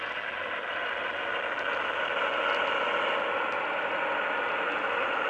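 Model HST power car's DCC sound decoder playing a Paxman VP185 diesel engine sound through its small on-board speakers. The engine runs steadily and grows slowly louder as the model comes closer.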